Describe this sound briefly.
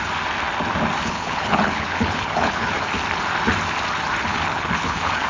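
Chopped onions and curry leaves sizzling in hot oil in a black wok, with a metal spoon scraping and clinking against the pan as they are stirred.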